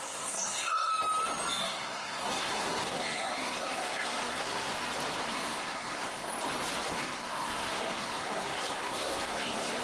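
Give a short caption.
WhiteGMC Xpeditor automated side-loader garbage truck with an Amrep body pulling up to the curb.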